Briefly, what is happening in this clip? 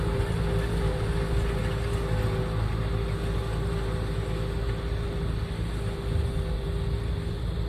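Kubota M7060 tractor's four-cylinder diesel engine running steadily under load while pulling a tine cultivator through the soil. The drone slowly fades as the tractor moves away.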